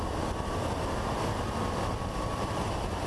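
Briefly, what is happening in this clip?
Renault Clio 182's 2.0-litre four-cylinder engine running hard at track speed, mixed with steady wind rush over a roof-mounted camera's microphone.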